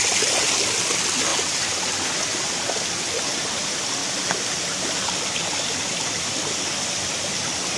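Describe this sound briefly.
Shallow water running over rocks and stones.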